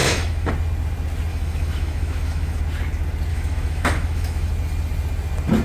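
A vehicle engine idling with a steady low hum. A tarp lands on the metal salt spreader with a loud rustle at the start, followed by a few short knocks and rustles as it is pulled into place.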